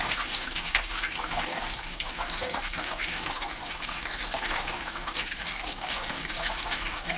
Florac, Rue du Four, fountain under the church / fontaine sous l'église
Florac, France, 12 July 2011